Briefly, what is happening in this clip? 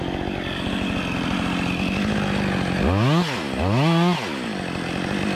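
Gas chainsaw cutting the face cut into a small tree's trunk.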